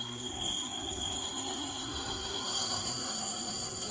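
Tormek T8 wet grinder running with a steady motor hum, as a hatchet head held in its axe jig grinds against the turning wet stone.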